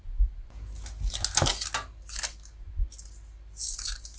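Pokémon trading cards being handled: the cards slide and scrape against one another in a few short rustles, the strongest from about one to two and a half seconds in, with a few soft low bumps.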